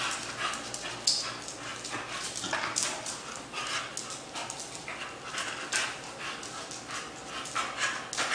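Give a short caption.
Small dog panting hard as it leaps at a hanging punching bag, with many short knocks and clicks from its jumps and the bag.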